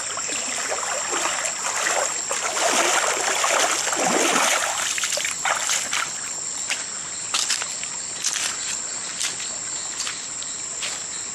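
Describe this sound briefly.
Insects in tropical jungle making a steady, high-pitched drone.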